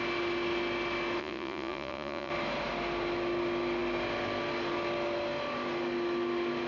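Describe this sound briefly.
Hertz HSCFRECON 60 rotary screw air compressor with a 60 kW inverter-driven motor running steadily.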